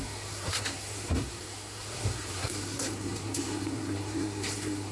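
Metal spatula knocking and scraping against an aluminium kadai of simmering fish curry, with one sharp knock about a second in and lighter clicks after. A steady low hum runs underneath.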